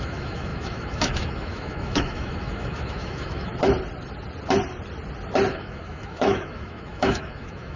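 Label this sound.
chopping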